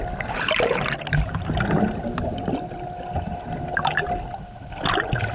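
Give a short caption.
Underwater sound from a camera just below the surface: a steady hum of boat engines and propellers carried through the water.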